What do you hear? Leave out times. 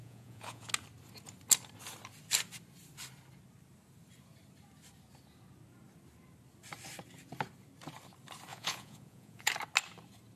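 Small thin wooden slats clicking and clattering against each other and against a plastic scoop as they are picked up and dropped in, in irregular sharp knocks.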